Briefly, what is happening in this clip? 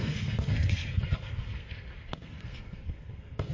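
Daytime fireworks display: aerial shells bursting in a rapid, irregular string of sharp bangs over a continuous low rumble.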